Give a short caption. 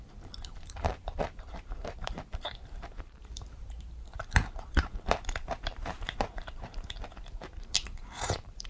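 Close-miked mouth sounds of eating a thick, creamy white dessert by the spoonful: wet chewing and lip smacking with many irregular sharp clicks and crackles.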